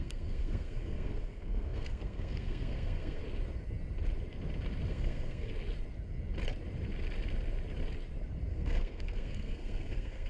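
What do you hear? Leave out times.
Downhill mountain bike descending a gravel trail at speed: steady rumble of tyres on loose gravel and wind buffeting the camera's microphone, with the bike rattling and a few sharp clicks.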